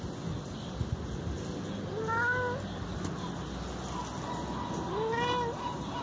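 Kitten meowing twice, about three seconds apart, each call rising in pitch; the first is the louder.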